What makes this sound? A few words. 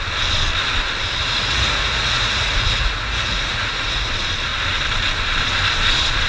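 motorcycle engine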